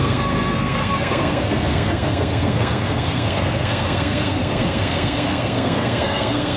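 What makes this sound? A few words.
freight train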